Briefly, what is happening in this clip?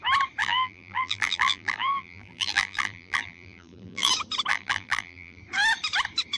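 Watercock calls played as a hunting lure: quick call notes repeating in clusters over and over, some sliding in pitch, with a steady high whine beneath them.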